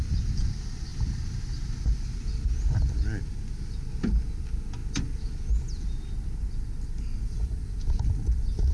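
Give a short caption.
Wind buffeting a camera microphone outdoors: an uneven low rumble.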